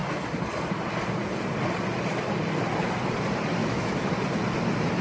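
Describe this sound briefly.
Electric train running on the rails: a steady rumble with rail noise, heard from aboard the moving train.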